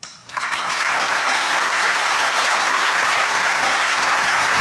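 Large audience applauding, starting about half a second in and holding steady.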